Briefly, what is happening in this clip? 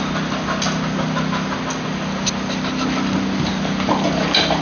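Boxer dog panting.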